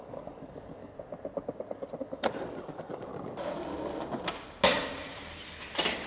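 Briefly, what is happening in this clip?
Skateboard rolling on concrete, with sharp clacks of the board popping and landing several times.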